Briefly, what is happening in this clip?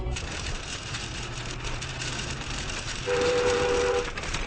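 Vehicle road noise.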